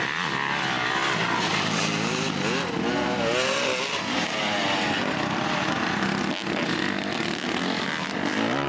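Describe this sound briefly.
Several motocross dirt bikes revving up and down around the track, their engine pitch rising and falling with throttle and gear changes.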